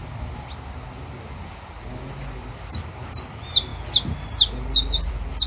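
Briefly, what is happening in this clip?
Saffron finch (canário-da-terra) singing.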